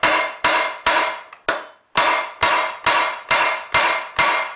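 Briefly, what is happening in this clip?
Hammer blows on a steel bearing and seal driver, driving a chrome oil filler tube into an interference-fit hole in an aluminium intake manifold.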